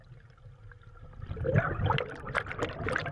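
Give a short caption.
Scuba diver breathing underwater.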